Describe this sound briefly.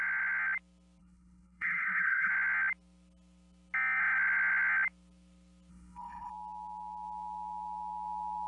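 Emergency Alert System broadcast opening.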